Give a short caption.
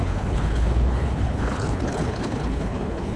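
City street ambience: a steady low rumble of traffic.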